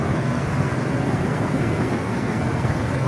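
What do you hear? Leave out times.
Small mountain stream rushing over and between boulders in little cascades, a steady even rush of water.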